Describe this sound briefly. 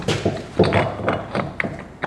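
Metal clunks and knocks as a new front wheel hub bearing assembly is pushed by hand over the axle spline into the steering knuckle, a tight fit.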